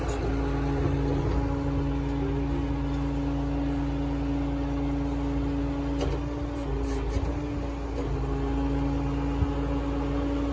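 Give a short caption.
Volvo skip lorry's engine running with the hydraulics working, as the skip-loader arms are operated from the lever bank to lift the skip.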